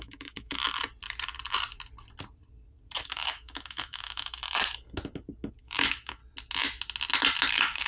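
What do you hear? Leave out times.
Poco M4 5G's orange battery pull tab and the adhesive beneath being pulled and peeled to free the battery: crinkling, tearing crackles in three bursts with small clicks between.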